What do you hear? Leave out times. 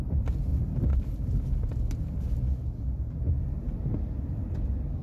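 Ford Wildtrak pickup truck driving, its engine and road noise a steady low rumble.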